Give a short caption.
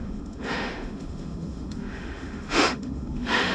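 A few short breathy exhales and sniffs from a person walking, faint against the outdoor background.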